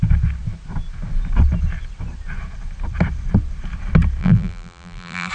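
Rustling and irregular knocks of parachute gear and the nylon reserve canopy being handled close to the microphone, over a low rumble, with the sharpest knock about four seconds in and a brief hiss near the end.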